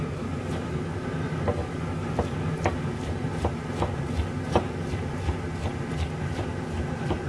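Kitchen knife cutting fried tofu and tofu on a cutting board, the blade knocking against the board in irregular single strokes, about one or two a second, over a steady background hum.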